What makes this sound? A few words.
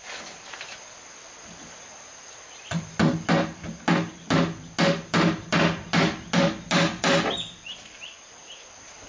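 hammer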